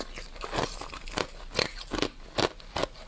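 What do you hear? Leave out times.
Thin sheets of clear ice crunching as they are bitten, chewed and snapped apart by hand.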